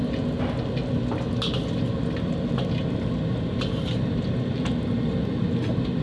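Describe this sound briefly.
Hot oil bubbling and sizzling in steel bowls over a steady kitchen roar, with a metal ladle clinking now and then against the wok and bowls.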